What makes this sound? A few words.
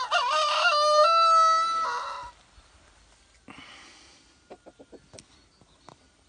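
rooster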